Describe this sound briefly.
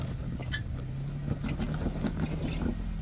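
Jeep Wrangler engine running at low revs on a rock-crawling trail, with the knocks and crunches of tyres and underbody working over rock.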